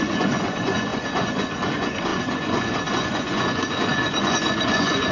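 1916 Wallace & Steevens expansion traction engine driving slowly past, its steam engine and iron-shod wheels making a steady mechanical running noise with a dense clatter.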